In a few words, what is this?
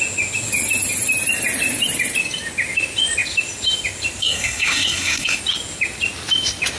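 bird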